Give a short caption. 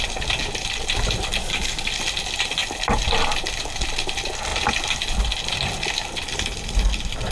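Underwater ambience picked up by a camera below the surface: a low, uneven rumble of moving water with a faint hiss.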